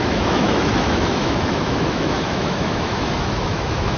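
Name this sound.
ocean waves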